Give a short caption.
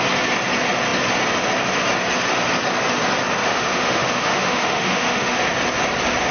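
Corn-cleaning machine running steadily: its small engine drives the sieve while shelled corn kernels rattle and hiss over the wire mesh, a continuous even noise with no pauses.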